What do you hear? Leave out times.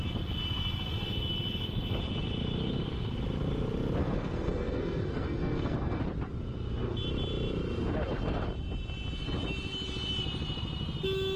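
Motorcycle engine running at low speed in heavy traffic, under a steady low rumble of wind on the microphone, while vehicle horns honk several times.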